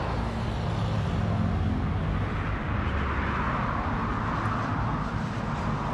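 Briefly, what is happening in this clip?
Road traffic on a busy highway: a continuous run of cars and other vehicles passing, engines running.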